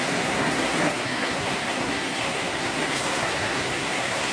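Steady rain falling, an even hiss with no separate drops or knocks standing out.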